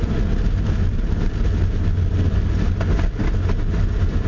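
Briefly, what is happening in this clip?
Land-speed streamliner heard from inside its cockpit while rolling out at low speed after shutdown: a loud, steady, low mechanical rumble.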